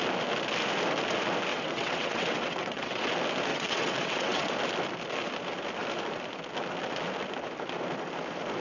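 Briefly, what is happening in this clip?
Downpour pelting a car in a downburst storm.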